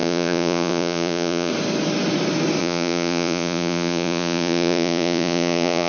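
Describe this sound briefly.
Pressure washer running and spraying water into an air-conditioner evaporator coil, rinsing out the coil cleaner: a loud, steady hiss of spray over a steady hum. It switches on abruptly and runs without letting up.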